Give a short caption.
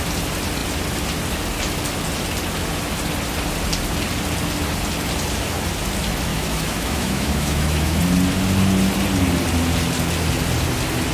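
Heavy rain falling steadily on the street, an even hiss of drops with a few sharper single drips now and then.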